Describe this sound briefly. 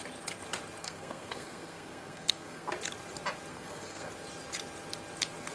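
Close-miked eating sounds as fried mujair (tilapia), rice, sambal matah and raw vegetables are chewed: scattered, irregular crunches and chewing clicks over a faint steady hum.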